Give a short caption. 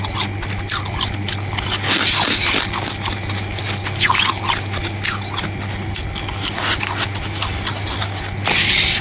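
Soft freezer frost being bitten and chewed, crunching irregularly throughout, over a steady low hum.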